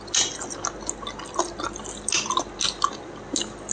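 A person chewing steamed chicken with the mouth closed, with scattered sharp wet smacks, the loudest about a third of a second in and twice more a little past the two-second mark.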